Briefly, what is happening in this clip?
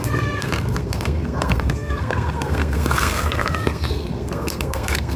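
Packaging being handled, crinkling with many short sharp crackles.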